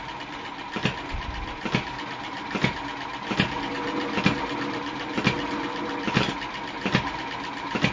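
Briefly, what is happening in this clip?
Model vertical hit-and-miss engine running and belt-driving a gear reduction unit, model windmill and pump: evenly spaced sharp clicks over a steady whine. The windmill grinds a bit for want of oil.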